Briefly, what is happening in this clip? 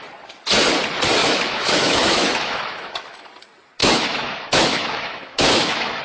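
Gunshots in close urban combat.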